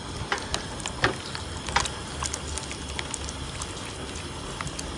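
Thick coconut-milk curry being stirred in a metal wok with a silicone spatula: scattered soft wet clicks and scrapes at irregular intervals over a faint steady background noise.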